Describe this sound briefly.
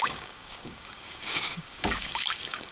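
Lake water sloshing and splashing at the side of a kayak as a bass is handled and let go at the surface.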